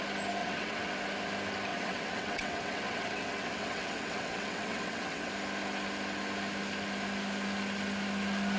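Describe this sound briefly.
Candy Nova CN146 front-loading washing machine running in its final rinse: a steady electric hum, with irregular surges and knocks from the turning drum for most of the first two thirds.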